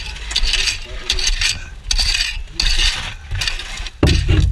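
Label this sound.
digging tool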